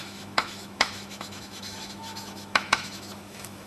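Chalk writing on a chalkboard: a string of short, sharp taps and brief scratches, clustered in the first second and again about three seconds in, over a faint steady hum.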